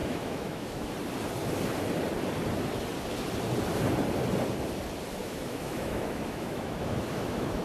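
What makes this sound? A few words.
water waves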